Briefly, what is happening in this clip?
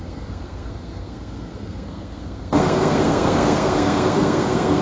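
Steady low rumble of a ship's engines.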